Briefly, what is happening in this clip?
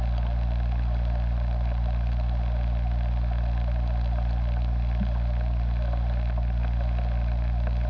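A steady, unbroken machine hum: a strong low drone under a buzzing mid-pitched band, with no change in pitch or level.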